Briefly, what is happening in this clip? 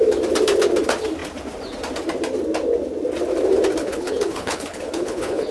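A flock of domestic roller pigeons of the Bijeljina/Janja type cooing together in a continuous overlapping chorus. A few brief sharp clicks stand out here and there.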